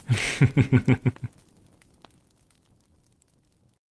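A man laughing: a quick run of short chuckles that ends about one and a half seconds in, followed by near silence broken by one faint click just after two seconds.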